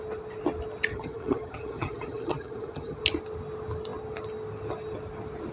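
Soft, irregular clicks and smacks of a person eating by hand and chewing, over a faint steady hum.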